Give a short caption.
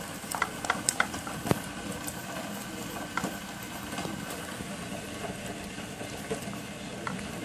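West Highland white terrier eating from a metal-lined bowl: wet chewing and licking.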